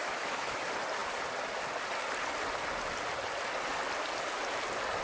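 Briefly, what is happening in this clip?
Floodwater rushing and churning over a road and pouring into a washed-out gap in a gravel road: a loud, steady rush of water.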